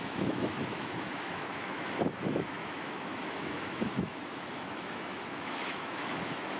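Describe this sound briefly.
Wind buffeting the microphone over a steady rush of sea surf, with a few short, louder gusts.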